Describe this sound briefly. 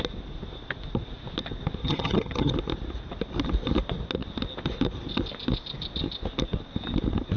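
Handling noise from a handheld camera jostled while its holder climbs stone steps.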